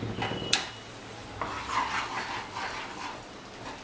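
Wooden spatula knocking twice against a nonstick frying pan, then stirring and scraping through a thick tomato and vegetable sauce in repeated strokes, over a light sizzle from the pan on the heat.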